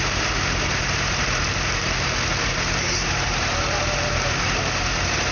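John Deere tractor's diesel engine running loud and steady under load as it drags a weight-transfer pulling sled.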